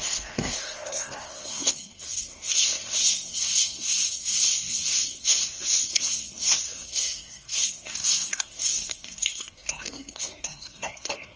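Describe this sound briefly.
Close-up crunchy chewing of fried dried fish (bulad) and rice, a rapid run of crisp clicks.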